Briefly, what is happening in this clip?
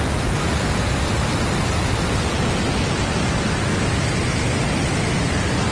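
Steady, unchanging rush of airflow and turbofan engine noise from an airliner in flight, picked up by a camera mounted outside on the fuselage.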